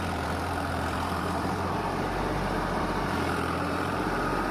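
Farmtrac 45 tractor's diesel engine running steadily with a deep, even drone while it pulls an overloaded trolley slowly through loose sand.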